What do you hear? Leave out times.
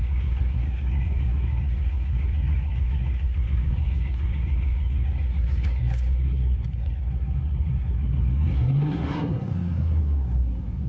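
2008 Jeep Grand Cherokee Hemi V8 with a plain pipe welded in where the muffler was, running loud and heard from inside the cab as the car creeps forward.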